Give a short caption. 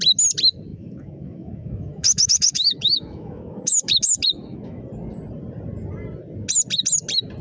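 A cinereous tit (gelatik batu) singing vigorously.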